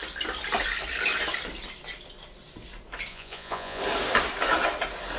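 O-Cedar EasyWring spin mop being wrung in its bucket's foot-pedal spin wringer, with water swishing and spraying off the spinning microfiber mop head. It grows louder near the end.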